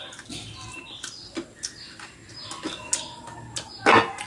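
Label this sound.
rooster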